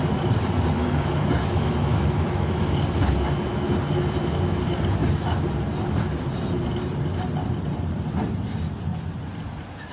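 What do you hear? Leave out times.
Tram running along street rails, heard from inside the car.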